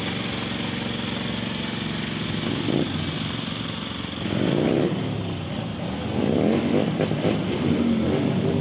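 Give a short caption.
A vehicle engine idling steadily.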